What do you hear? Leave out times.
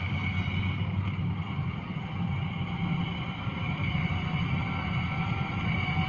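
Tracked rice combine harvester running steadily as it works through the crop.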